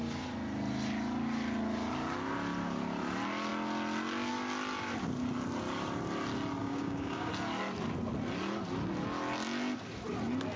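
Formula Offroad buggy's engine at high revs, climbing a steep dirt hill under full throttle, its pitch rising and falling with the throttle. About nine and a half seconds in, as the buggy crests the hill, the note drops and turns choppy.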